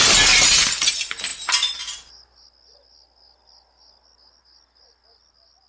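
Glass shattering in one sudden loud crash, with pieces clinking as it dies away over about two and a half seconds. Then a faint, steady, pulsing chirp of crickets.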